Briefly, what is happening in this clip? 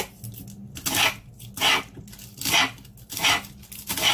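A metal fork's tines raked repeatedly along spring onion stalks on a cutting board, scraping the green tops into fine shreds.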